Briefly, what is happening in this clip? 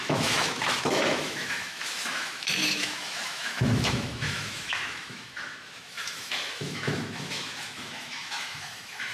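Voices talking, with frequent short knocks, thunks and light clinks of knives and utensils on a cutting board while wild boar meat is being cut up.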